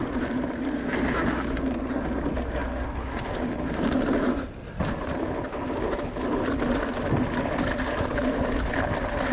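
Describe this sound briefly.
Mountain bike descending a dirt trail, heard from a camera on the rider: wind rushing over the microphone, tyres rumbling and the bike rattling over bumps, with a couple of harder jolts.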